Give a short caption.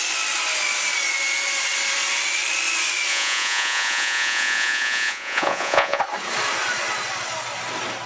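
A saw cutting through wood.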